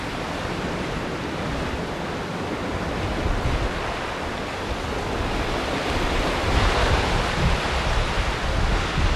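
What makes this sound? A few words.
waves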